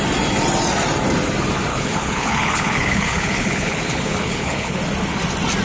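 Busy highway traffic going by, mostly motorcycles, as a steady hum of engines and tyres.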